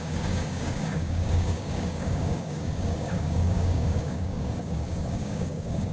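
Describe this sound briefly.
Steady running noise heard from inside a Tokyo Monorail 10000-series train travelling along its elevated concrete beam. It is a continuous low rumble with a hiss on top and no breaks.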